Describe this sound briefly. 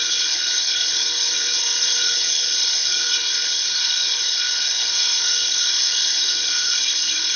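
Small indoor remote-control helicopter's electric motor and rotors whining steadily in flight.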